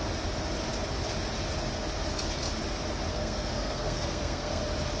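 Interior running noise of a city bus in motion: a steady low rumble with a constant hum. Faint rattles come about two seconds in and again near the end.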